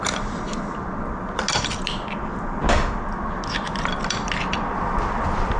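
A metal fork clicking and scraping against steamed mussel shells in a ceramic bowl as the meat is picked out. Scattered light clicks, coming more often over the last two seconds.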